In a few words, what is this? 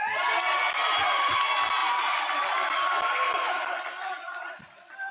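crowd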